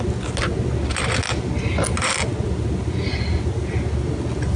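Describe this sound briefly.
Plastic LEGO pieces clicking and clattering as they are handled and pressed onto plates, about a dozen short sharp clicks at irregular intervals. A faint steady hum runs underneath.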